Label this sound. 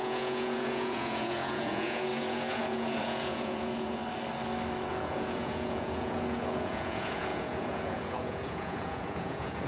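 drag car engine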